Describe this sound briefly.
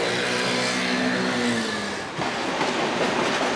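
A passenger train passing close by.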